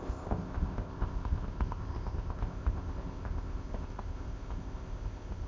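Steady low rumble of road and engine noise inside a car's cabin while it drives along a street.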